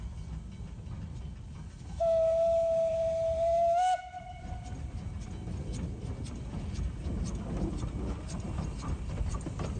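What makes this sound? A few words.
steam train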